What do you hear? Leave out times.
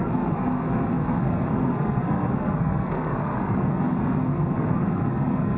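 Car driving at a steady speed through a road tunnel, heard from inside the cabin: a steady low rumble of engine and tyre noise.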